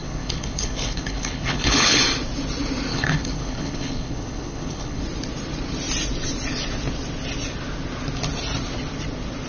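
Handling noise as a Samsung TV remote is worked into a soft silicone case: quiet rubbing and scuffing of silicone against the plastic remote, with a longer scuff about one and a half seconds in and a sharp click a second later.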